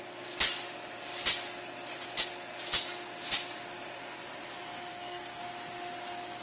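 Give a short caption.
Commercial drum coffee roaster running with a steady blower hum and faint fan tones, while freshly roasted beans rattle across the perforated cooling tray as its stirring arms sweep them.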